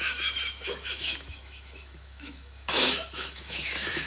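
A person's breathing, with one short, sharp breathy burst about three seconds in, over a low steady hum.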